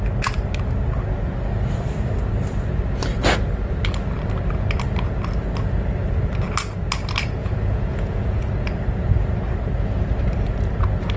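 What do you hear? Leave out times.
Scattered small metallic clicks and taps as new brake pads are handled and seated into a Honda CR85R's front brake caliper, over a low steady background hum.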